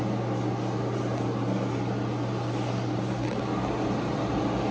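Steady hum and rush of a restroom ventilation fan, with a constant low drone.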